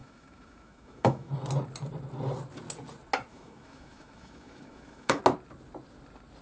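Hands handling a cloth and small items on a quilt at a sewing machine: a few sharp clicks and taps with some soft rustling between them.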